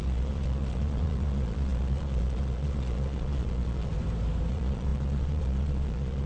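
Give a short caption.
Truck engine running steadily under way, heard from inside the cab: a low, even drone with road noise from the wet highway.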